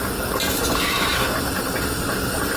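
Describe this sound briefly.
A metal spoon stirring potato soup gently in a stainless steel pot.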